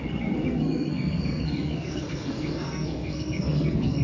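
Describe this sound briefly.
Birds calling over a steady low background rumble.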